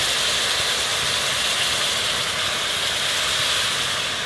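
Broth poured from a canning jar into a hot stainless skillet of butter-and-flour roux, sizzling steadily; the hiss eases a little near the end.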